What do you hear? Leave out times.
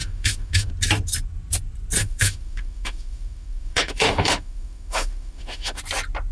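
Dry paintbrush scrubbing accumulated dust off an induction cooktop's circuit board and aluminium heatsink.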